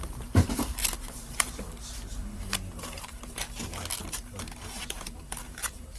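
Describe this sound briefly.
Small objects being handled close to the microphone: scattered clicks and knocks, a few louder ones, over a steady low hum.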